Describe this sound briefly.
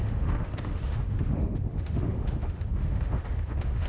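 Mountain bike descending a dirt singletrack at speed: a steady low rumble of wind buffeting the GoPro's microphone, over tyres on dirt and a constant clatter of sharp knocks as the bike rattles over bumps.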